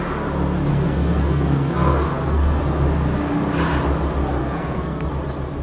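A low, steady motor-vehicle engine rumble, with a brief hiss about four seconds in.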